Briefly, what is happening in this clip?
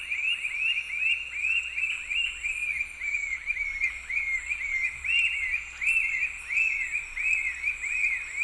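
Black-breasted puffbird singing.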